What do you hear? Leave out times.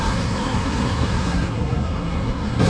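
Norwood LumberPro HD36 portable bandsaw mill running, its engine and band blade sawing through a white pine log.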